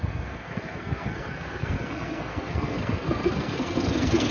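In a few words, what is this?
pickup truck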